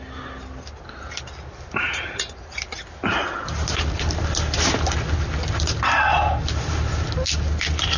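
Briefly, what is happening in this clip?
Beer poured from a can into a glass mug, splashing and fizzing, after a run of sharp clicks and knocks from bottles and glassware.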